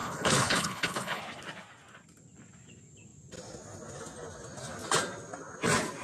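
Mountain bike riding over loose gravel: a burst of clatter and stone crunch as it drops off a concrete ledge onto the stones, then tyre crunch on gravel with two sharp knocks near the end.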